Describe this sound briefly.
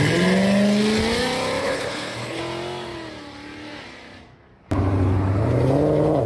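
A run of late-model Ford Mustangs pulling away hard one after another, each engine revving up with its pitch climbing steeply, dropping back at gear changes and climbing again. Abrupt cuts separate the cars, each loud as it passes.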